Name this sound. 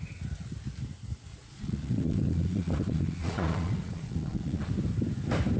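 wind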